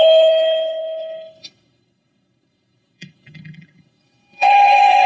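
Wireless doorbell chime receivers (SadoTech Starpoint) sounding a two-note ding-dong, a high note stepping down to a lower one and fading over about a second and a half. The chime is set off by a newly paired motion sensor detecting a hand. It rings once at the start and again near the end, with a faint rustle between.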